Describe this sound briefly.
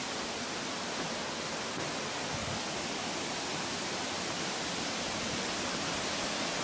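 Mountain stream rushing and splashing over boulders in white-water runs: a steady, even rush of water.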